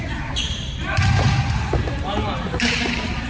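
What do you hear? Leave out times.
Volleyballs being struck and bouncing on a gym floor, a string of sharp smacks and thuds that echo in a large hall, with players' voices between them.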